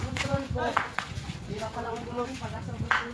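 Shouting voices of people at a street basketball game, loudest just after the start, with several sharp knocks of a basketball bouncing on concrete, the last and strongest near the end.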